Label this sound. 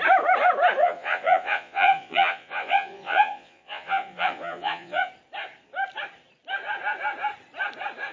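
dog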